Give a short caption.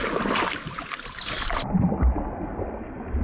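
Kayak paddling: paddle blades dipping and splashing in the river, with water moving along the hull and occasional knocks.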